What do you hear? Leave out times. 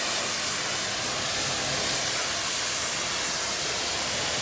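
Pressure-washer lance spraying a high-pressure water jet onto a truck's cab: a steady hiss.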